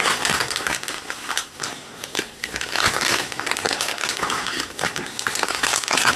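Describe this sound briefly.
Clear plastic pocket-letter sleeve crinkling and rustling in irregular bursts as fingers work an item out of its pocket, with a couple of short lulls.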